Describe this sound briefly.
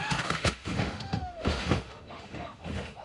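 A group of men's voices calling and shouting together while they heave on something.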